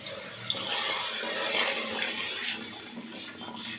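Water poured from a steel bowl into a kadhai of roasted semolina and curd, the water stage of making upma. The pour picks up about a second in and tails off near the end.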